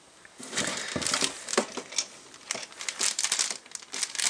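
Thin plastic LEGO polybag crinkling in the hands as it is picked up and turned over, irregular crackles starting about half a second in.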